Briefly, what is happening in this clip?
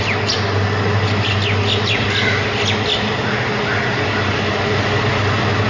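EMD WDP4 diesel locomotives working in multiple, their two-stroke engines running with a deep steady drone that grows louder as the train approaches.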